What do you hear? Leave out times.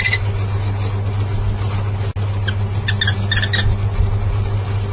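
Takur tenggeret barbet singing: long, rapid trills of quickly repeated notes at one steady pitch.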